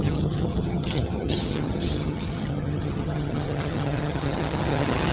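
A steady, low mechanical drone of an engine running without change, heard beside a lorry's rear axle during chassis greasing.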